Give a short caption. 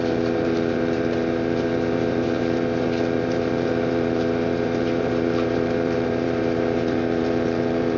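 Gas-engine wood chipper (DK2 OPC506, Kohler single-cylinder engine) running steadily at full speed.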